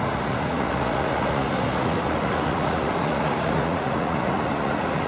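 Steady background rumble of distant traffic, fading out near the end.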